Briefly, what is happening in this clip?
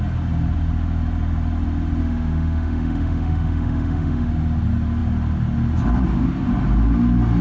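BMW M2's turbocharged straight-six idling steadily after a cold start, a low exhaust burble that echoes off the concrete of an underground car park.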